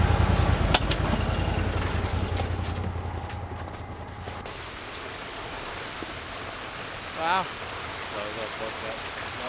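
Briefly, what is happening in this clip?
Side-by-side UTV engine running steadily as it drives, heard from inside the cab, with two brief dropouts.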